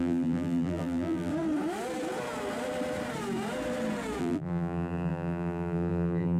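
Several sport motorcycles revving their engines in quick, uneven blips, the pitches rising and falling against each other. About four and a half seconds in, a sudden change to a Chevrolet Camaro's engine held at steady high revs with a thin high squeal over it, as the car spins its rear tyres in a burnout.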